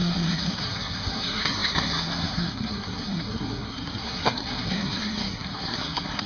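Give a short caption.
Boat motor running steadily at trolling speed.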